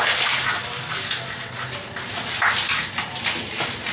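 Clear plastic packaging crinkling and rustling as a new bathtub drain stopper is unwrapped by hand, in irregular small crackles with a slightly louder crinkle about two and a half seconds in.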